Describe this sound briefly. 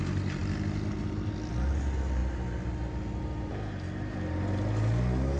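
Rally cars' engines revving hard as they come up the stage, the pitch climbing again and again through the gears.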